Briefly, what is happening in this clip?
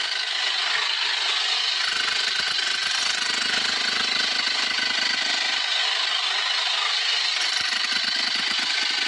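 Handheld power hammer running continuously, its chisel bit hammering into the rock face of a narrow mine tunnel.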